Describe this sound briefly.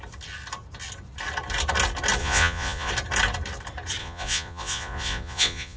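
Socket ratchet clicking in fast runs, with a few separate clicks, as it backs off one of the nuts that hold the rear axle assembly to the axle housing.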